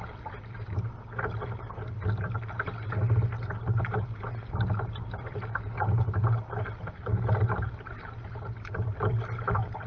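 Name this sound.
kayak paddling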